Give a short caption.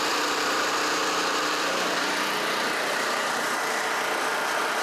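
Small gas engine of a mud motor running under way, driving the propeller of a jon boat, with water rushing and splashing along the hull.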